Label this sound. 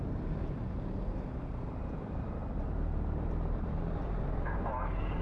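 motor scooter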